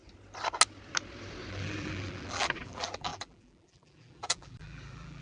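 Okey tiles clicking against each other and a plastic tile rack as they are picked up and set in place: several sharp clicks, with a short sliding rustle about one and a half seconds in. A low hum underneath near the end.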